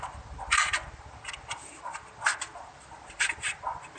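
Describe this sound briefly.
Cardboard matchbox being handled: a string of short, irregular scrapes and taps as the box is turned, squeezed and slid in the fingers.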